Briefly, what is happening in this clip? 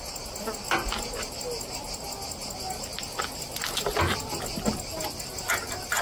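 A steady, high-pitched chorus of cicadas.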